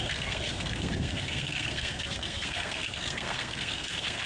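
Rural outdoor ambience: birds chirping over a steady high-pitched buzz, with a low rumble that is strongest in the first second or so.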